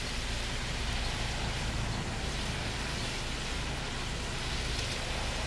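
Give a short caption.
Chicken frying in hot oil in a cast iron skillet: a steady, rain-like crackling sizzle. A few sharp clicks of metal utensils against the pan come as the pieces are turned.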